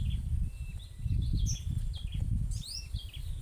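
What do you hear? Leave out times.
Small birds chirping in quick short high notes, over a steady low rumble.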